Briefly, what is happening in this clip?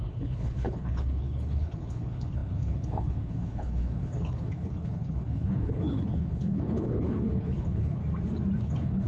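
Oil filter being unscrewed with a filter wrench: scattered light clicks and taps of metal over a steady low rumble.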